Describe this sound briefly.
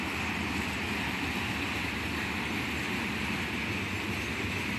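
Freight train's hopper and tank cars rolling past at steady speed: a continuous rumble of steel wheels on the rails, with a steady high-pitched wheel noise over it.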